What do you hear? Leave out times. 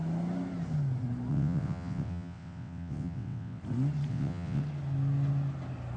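A 4x4's engine revving up and down again and again under load as it tows a stuck vehicle through a river on a strap, with water splashing.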